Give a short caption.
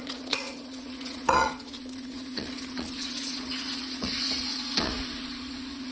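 Beaten eggs hitting hot oil in a wok.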